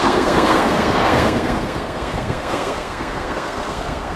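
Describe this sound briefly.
Sea waves washing in, with wind noise on the microphone.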